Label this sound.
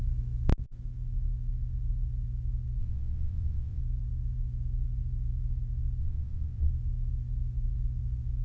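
cassette playback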